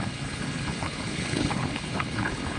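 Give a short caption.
Yamaha motorcycle riding along a wet road, with steady wind and engine noise.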